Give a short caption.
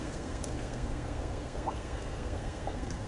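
Wind buffeting a muffled microphone as a steady low rumble.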